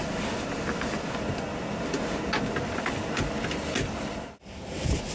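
Rustling fabric and bedding with scattered small clicks and knocks as a bunk curtain and bedding are handled, over a steady low hum; one sharper knock a little past three and a half seconds in, and the sound briefly drops out about four and a half seconds in.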